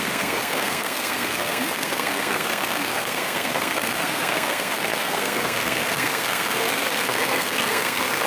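Heavy rain pouring down, a dense, steady hiss of rain hitting surfaces.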